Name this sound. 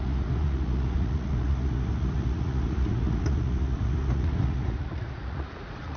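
rushing water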